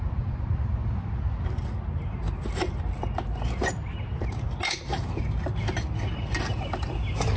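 Scattered sharp metal clicks and clinks of a screwdriver working at the clutch fork parts inside a manual transmission's bell housing, the loudest about four and a half seconds in, over a steady low rumble.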